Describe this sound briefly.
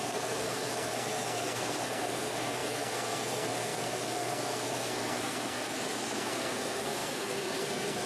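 Mini rice mill machinery running steadily, a continuous mechanical drone with a constant low hum, as milled grain streams from the outlet chute.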